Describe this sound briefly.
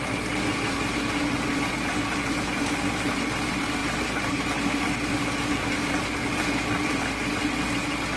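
Atlas metal lathe running with its four-jaw chuck spinning while a boring bar takes a 20-thousandths cut inside a metal block, opening the bore.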